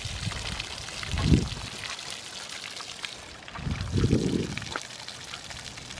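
Water pouring in a steady trickle onto the grass from a plastic water jug holed by a 9mm bullet. Two short low rumbles come about one and four seconds in.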